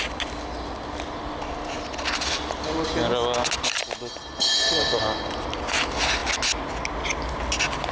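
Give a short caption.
Drive-on scissor car lift being lowered in a service workshop: several loud bursts and short high hisses of air over a steady hum, with a cluster of clanks and clatter later on.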